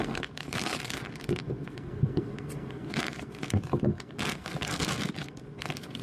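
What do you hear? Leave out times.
Thin black plastic bag crinkling and crackling in the hands as it is worked open, in irregular bursts.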